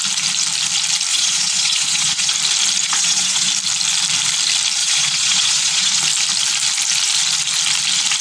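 Breaded chicken pieces deep-frying in hot sunflower oil in a kadai: a steady sizzle of fine ticks and pops.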